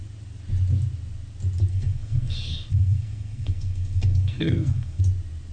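Computer keyboard typing: irregular key clicks with soft low thuds as a short line of code is typed.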